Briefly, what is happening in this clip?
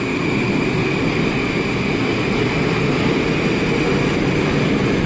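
Moscow metro train pulling away from the platform and accelerating. The traction motors give a whine that slowly rises in pitch over the rumble of the wheels, and the whole sound grows steadily louder.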